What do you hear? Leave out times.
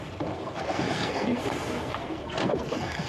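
Water washing around a small boat's hull.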